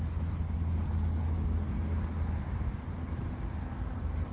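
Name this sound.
traffic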